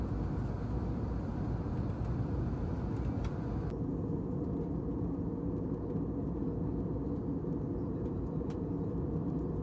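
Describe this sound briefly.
Steady low rumble of engine and airflow noise inside an airliner cabin in flight.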